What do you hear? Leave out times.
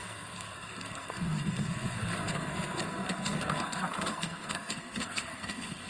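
Muffled underwater sound through a diving camera housing.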